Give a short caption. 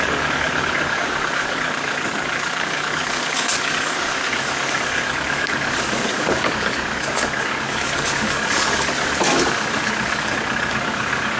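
Vehicle engine running steadily at low speed on a rough dirt track, with several sharp knocks and rattles scattered through it as the vehicle jolts over the ruts.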